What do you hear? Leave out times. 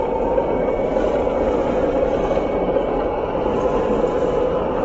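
Electric motors and gear drivetrains of 1/10-scale RC crawler trucks running steadily, an even whine that holds its pitch, as the trucks crawl through sticky mud.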